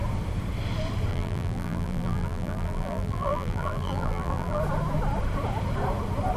Sonoma, CA, USA - Bodega Bay, Ca
Bouy, California sea lions in a distance and boats entering mouth of Bodega Bay ...Sunday trip with Bara K.